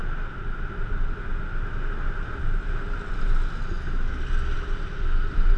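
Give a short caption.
G-max 150 motorcycle riding along, its engine running steadily under wind noise on a helmet-mounted camera's microphone.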